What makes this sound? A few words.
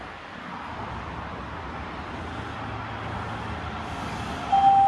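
subway train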